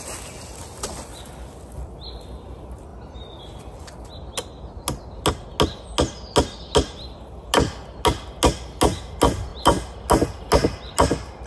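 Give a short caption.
Wood being chopped by hand.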